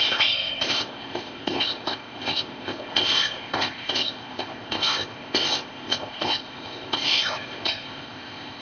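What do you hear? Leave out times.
Steel spatula stirring and scraping semolina and ground coconut roasting in ghee in a metal kadai.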